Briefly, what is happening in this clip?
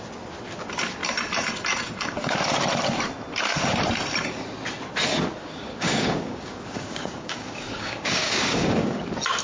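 Homelite ZIP two-stroke chainsaw being cranked over and over on its pull-start cord: about a dozen short, uneven bursts of the engine turning over without catching. The engine is flooding, with far too much fuel pouring in.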